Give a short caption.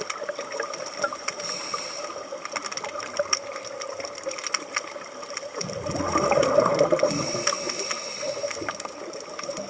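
Underwater ambience: a steady crackle of fine clicks over a faint hum.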